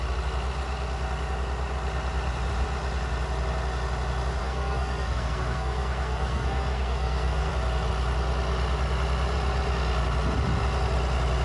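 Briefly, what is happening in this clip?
Two Massey Ferguson tractors, an 8130 and a 3080, running steadily under load as they pull ploughs, growing gradually louder as they approach. A few sharp knocks stand out.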